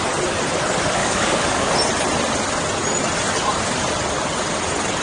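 Steady rushing hiss of wind and tyre noise from a car driving along a paved road, with no clear engine note.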